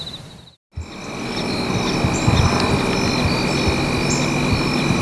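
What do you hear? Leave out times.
Crickets and other insects chirping and trilling steadily.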